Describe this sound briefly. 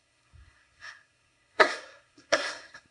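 Drywall taping knife scraped and knocked against the edge of a mud pan in short, sharp strokes.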